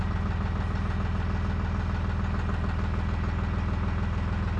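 Deutz-Fahr 55 F tractor's diesel engine idling steadily, with an even, fast low pulse.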